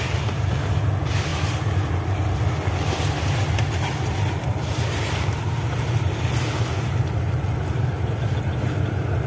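Wind buffeting the microphone as a steady low rumble, with repeated rustling swishes every second or two as a person pushes on foot through tall, dense swamp grass; the swishes thin out near the end.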